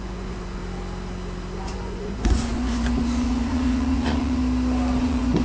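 Steady low hum with no speech. About two seconds in there is a click, after which the hum is louder and slightly higher. A few faint ticks sound over it.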